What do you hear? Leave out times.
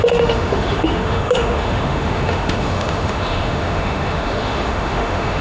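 A wooden pestle knocking against the bottom of a glass mason jar while crushing fennel seeds.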